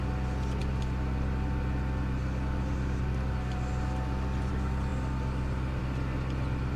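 Tractor engine running at a steady speed, a constant low drone heard from inside the cab.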